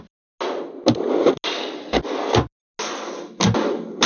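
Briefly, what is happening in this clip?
Small magnetic balls clicking sharply together as they are snapped into place, about ten clicks at uneven intervals, with a soft rolling and scraping hiss between them and a few short, abrupt silences.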